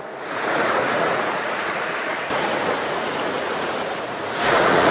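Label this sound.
ocean waves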